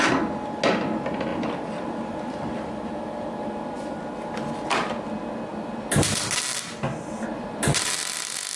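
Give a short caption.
MIG welder welding a steel block held in a bench vise.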